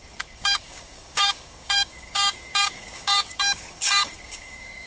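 Metal detector beeping about ten times in short mid-pitched tones, irregularly spaced over the first four seconds, as its search coil is swept back and forth over a dug hole: the detector is signalling a metal target in the hole.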